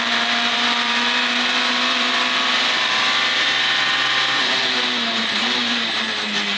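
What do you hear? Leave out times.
Citroën C2 R2 Max rally car's four-cylinder engine running hard at high revs, heard from inside the cabin.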